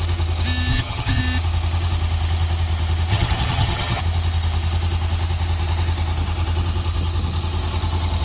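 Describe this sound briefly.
Honda CBR500R parallel-twin engine idling steadily.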